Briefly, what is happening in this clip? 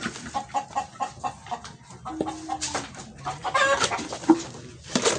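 Chickens clucking, with a scatter of sharp clicks and knocks between the calls.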